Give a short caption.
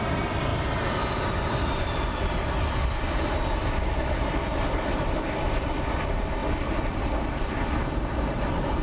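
Boeing 737-200's Pratt & Whitney JT8D turbofan engines whining and rumbling at taxi power.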